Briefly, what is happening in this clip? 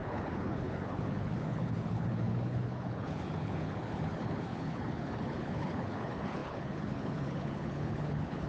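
Scania V8 diesel truck engine running with a deep, loud rumble.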